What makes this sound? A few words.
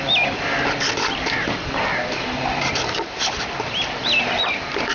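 bird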